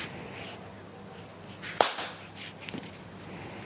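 One sharp hand clap about two seconds in, followed by a few fainter clicks.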